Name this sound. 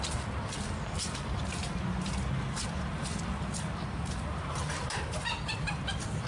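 footsteps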